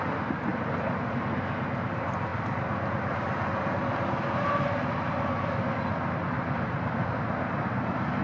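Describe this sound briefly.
Diesel locomotives of an approaching BNSF freight train running, a steady engine noise that grows slowly louder as the train draws near.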